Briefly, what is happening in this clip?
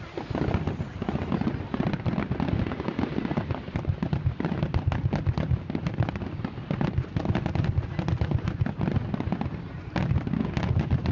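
Fireworks display.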